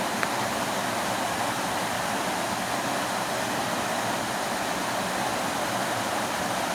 Pavia, Italy - the Mill
Old Mill, small barking dogs at the house in front of the channel
Province of Pavia, Italy, 20 October 2012